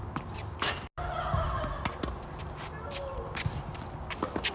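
Tennis balls being struck and bouncing on an outdoor hard court, a scatter of sharp knocks, with footsteps and a few faint squeaks. The sound cuts out completely for a moment about half a second in.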